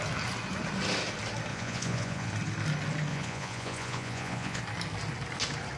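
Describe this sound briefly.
Self-driving miniature model bus running along a layout road: a steady low hum of its small electric motor, with a few faint clicks.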